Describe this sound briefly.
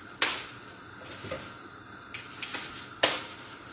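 Occasional sharp clicks and light knocks.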